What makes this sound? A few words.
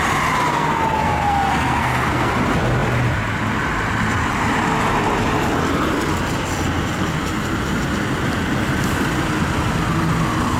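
fire engine siren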